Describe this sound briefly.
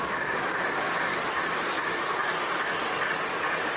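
O gauge three-rail model train running steadily along the track, its wheels rolling and clicking over the rail joints, heard close up from a camera riding on a flat car in the train.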